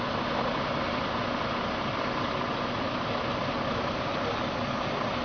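Diesel engine of a single-axle dump truck idling steadily.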